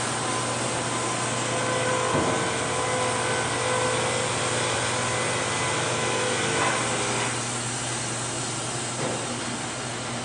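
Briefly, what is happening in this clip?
Sawmill machinery running steadily: a Wood-Mizer LT50 band sawmill and a Morgan edger sawing walnut, giving a constant motor hum under steady machine noise.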